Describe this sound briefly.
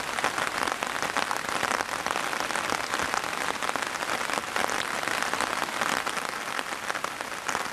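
Steady rain falling, a dense, even hiss of drops.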